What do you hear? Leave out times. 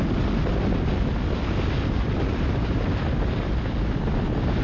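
Wind rushing over the microphone of a camera riding on a moving motorcycle: a loud, steady buffeting that covers everything else.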